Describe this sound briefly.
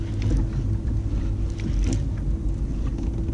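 Steady low rumble with a constant low hum from a fishing kayak on the water while a fish is reeled in on a rod and conventional reel.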